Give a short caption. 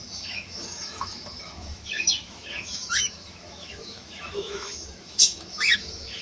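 Pet cockatiels giving a few short, sharp squawking calls.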